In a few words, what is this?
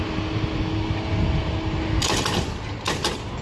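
level crossing barrier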